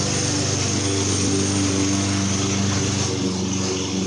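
A steady, low-pitched motor drone, even and unbroken.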